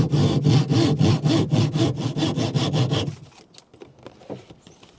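Flush-cut handsaw, its teeth without set, cutting through a hardwood peg flush with a canoe's wooden gunwale cap in quick, even strokes. The sawing stops a little over three seconds in.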